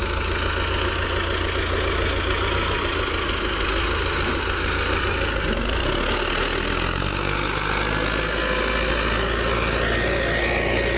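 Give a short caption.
Old tractor's diesel engine running steadily under load as it pulls a rotary 'hedgehog' weeder through potato rows.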